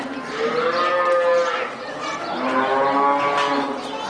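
Cattle mooing: two long moos one after the other, the second beginning about halfway through.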